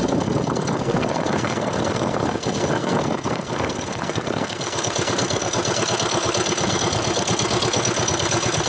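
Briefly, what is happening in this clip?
Small engine of an outrigger fishing boat running steadily.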